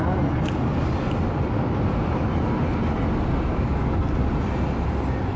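Steady road and engine noise of a moving car heard from inside the cabin, a low, even rumble.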